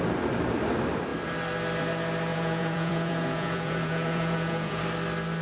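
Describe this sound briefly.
Woodshop power-tool machinery running: a rough, noisy rumble.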